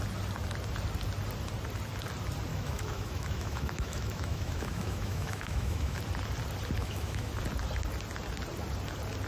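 Rain falling steadily, with scattered ticks of single drops and two sharper ticks about four and eight seconds in.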